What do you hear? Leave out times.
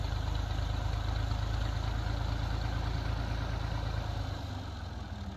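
Several sharp metal clanks as the tipping trailer's tailgate and its pin and chain are worked.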